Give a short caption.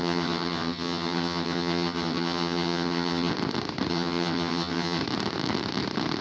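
Fireworks barrage firing without a break: a dense, unbroken stream of crackling and popping bursts over a constant low rumble.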